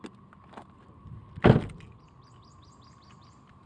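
A car door shutting with a single loud thump about one and a half seconds in, after a few light clicks and knocks. Just after it, a bird sings a quick run of about eight high chirps.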